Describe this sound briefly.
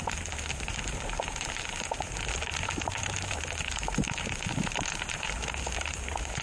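Underwater reef crackle: a dense, steady patter of fine clicks, typical of snapping shrimp on a coral reef.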